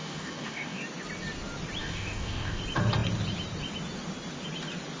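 Birds chirping and whistling in the background. A low rumble builds under them and peaks in a sudden bump about three seconds in.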